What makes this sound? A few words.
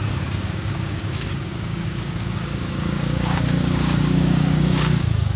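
motor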